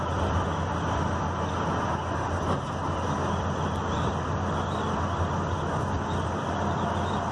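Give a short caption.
Steady road and engine noise inside a moving car's cabin, its engine note shifting a few times as it drives.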